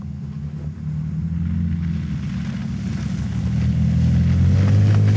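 Car engine running at fairly steady revs as a car drives over snow toward the listener, growing steadily louder. Over the last couple of seconds a hiss of tyres on snow builds up with it.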